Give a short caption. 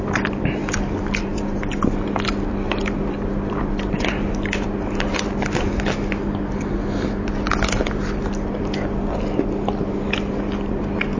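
Close-up eating: a person chewing and biting mouthfuls of lasagna, with short clicks and scrapes of a plastic spoon in an aluminium foil tray, over a steady low hum.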